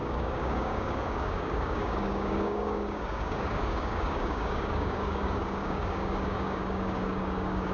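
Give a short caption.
Ford Shelby GT500's supercharged V8, heard from inside the cabin, accelerating hard through the gears.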